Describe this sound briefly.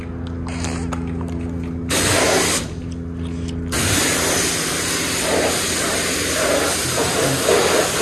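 Self-serve car wash high-pressure wand spraying onto a car.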